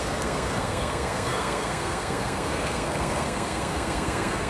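Gatwick Express Class 387 Electrostar electric train rolling slowly along the track, a steady low noise.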